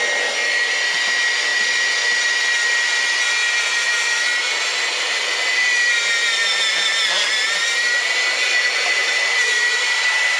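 Presto Salad Shooter's electric motor running with a steady high whine over a hiss while shredding romaine lettuce, the pitch dipping briefly about seven seconds in, then switching off near the end.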